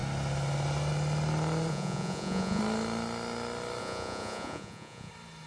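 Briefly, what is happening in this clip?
A truck engine revving.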